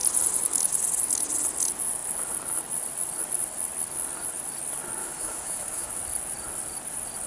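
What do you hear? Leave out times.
Insects in a mountain meadow, crickets or grasshoppers, chirping.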